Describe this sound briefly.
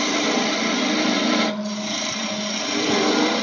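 Wood lathe running with a steady hum while sandpaper is held against a spinning wooden vase, rubbing it smooth.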